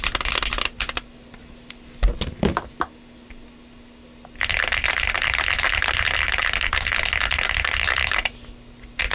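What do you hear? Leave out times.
Fast typing on a Drop ALT high-profile mechanical keyboard fitted with Akko Lavender switches and SA-profile Oblotzky keycaps: a dense run of keystroke clacks.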